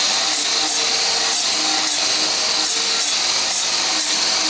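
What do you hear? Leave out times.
Handheld corded drill run in short bursts, its pitch rising and falling with each squeeze of the trigger, as a bit bores through stacked plywood.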